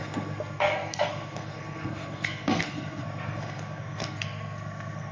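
A steel ladle stirring a simmering egg curry in a stainless steel pot, clinking sharply against the pot several times, loudest about two and a half seconds in. A steady low hum runs underneath.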